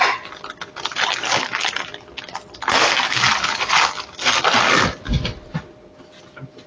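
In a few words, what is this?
packaging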